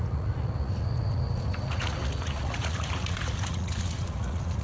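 Water splashing and rustling as a hooked bullhead catfish is landed from the ditch, a run of short clicks and crackles starting about two seconds in, over a steady low rumble.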